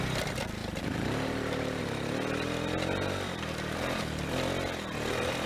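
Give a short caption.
Small engine of a children's ATV running under load, its pitch rising and falling again and again as the throttle is opened and eased off over a rough trail.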